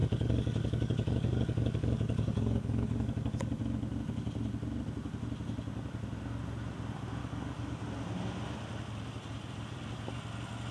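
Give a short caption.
Bored-and-stroked Suzuki G10 1-litre three-cylinder with a high-lift cam, in a 1991 Chevrolet Sprint, idling with a loping beat.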